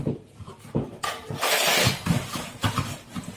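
Plastic packaging and cardboard rustling and crinkling as parts are pulled out of a shipping box, with small knocks of handling. The loudest rustle comes about a second in and lasts under a second.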